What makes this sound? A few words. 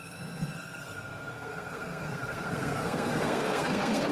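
train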